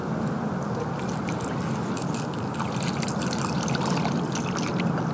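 Fishing reel being cranked while a hooked fish pulls on the bent rod, its high clicks coming in irregular runs, most densely in the second half, over a steady low rushing noise.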